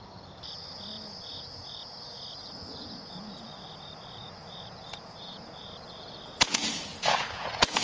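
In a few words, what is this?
shotgun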